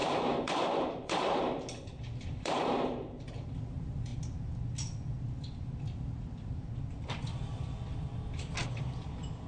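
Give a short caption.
.22 Walther GSP target pistol shots.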